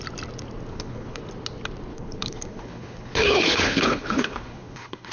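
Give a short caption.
Paper foil and paper pastry wrappers crinkling and rustling as they are handled, with metal tongs and utensils clicking now and then, over a steady low hum.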